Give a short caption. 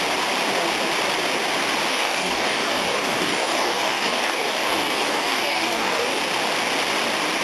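Water rushing down a fish ladder in a steady, loud, unbroken roar of falling and splashing water.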